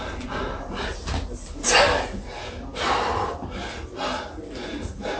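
A man breathing hard during banded squats: a run of short, forceful breaths, the loudest a sharp exhale about two seconds in and another about a second later.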